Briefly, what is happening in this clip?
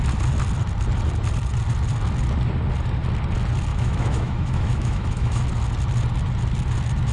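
Steady low rumble of wind rushing over the microphone of a bike-mounted camera while riding a road bike at speed, with a faint hiss of tyres and air over it.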